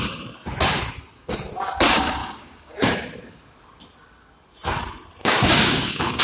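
Kicks and punches landing on leather Thai pads: sharp slapping hits with a short echo off a large hall. There are about ten hits, in two quick flurries separated by a pause of about two seconds.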